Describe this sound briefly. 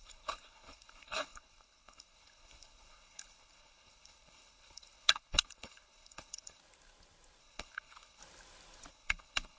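Muffled underwater sound picked up through a camera's waterproof housing: a low rumble with scattered sharp clicks and taps.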